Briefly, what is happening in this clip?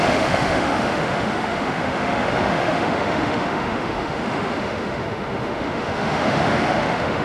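Small sea waves lapping and washing on a sandy shore.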